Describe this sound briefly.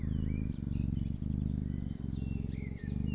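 Domestic cat purring close to the microphone.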